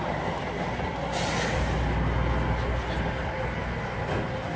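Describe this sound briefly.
Steady low rumble of idling diesel semi trucks.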